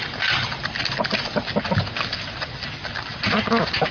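Hens pecking fast at a bowl of corn and seed mix with dried soldier fly larvae, many quick taps of beaks on grain and bowl, with a few short clucks in the middle and near the end.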